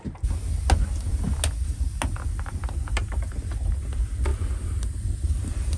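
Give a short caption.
Wood fire burning in an open fireplace, crackling with irregular sharp pops over a steady low rumble.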